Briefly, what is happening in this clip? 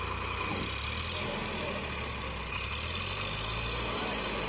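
Eicher 557 tractor's diesel engine running, its speed stepping up and down several times under changing load as it tries to pull the straw reaper that has got stuck in the ditch.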